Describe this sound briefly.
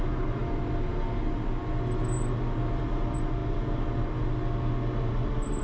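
A ship's deck crane running steadily, heard from inside its operator's cab: a loud, even drone from the crane's power unit and hydraulics while it is worked through its mechanical control levers.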